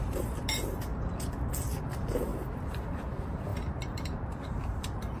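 Eating at the table: scattered light clicks of a spoon and chopsticks against ceramic bowls and sips of hot rice porridge, over a steady low rumble.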